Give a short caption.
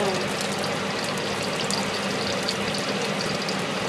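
Garlic prawns sizzling in hot oil in a stainless steel wok, a steady crackling fry over a low, even hum.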